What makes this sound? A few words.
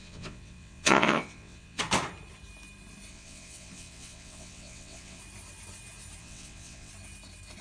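cloth rubbing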